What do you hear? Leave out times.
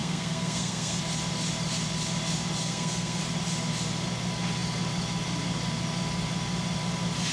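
Electric potter's wheel motor humming steadily while a large clay jar is thrown on it.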